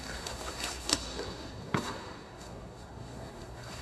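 Disposable gloves being pulled onto the hands: rustling with a few sharp snaps of the material, the loudest about a second in and another at about two seconds.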